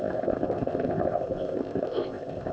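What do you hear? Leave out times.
Scuba diver breathing through a regulator underwater.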